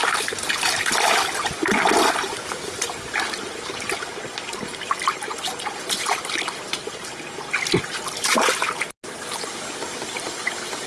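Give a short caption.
Shallow stream trickling steadily, with hands and feet splashing and sloshing in the water while groping along the muddy bottom for fish.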